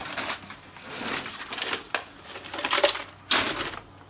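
Rummaging through a bag of power cords and tools: irregular rustling and clunks, with a sharp knock about two seconds in.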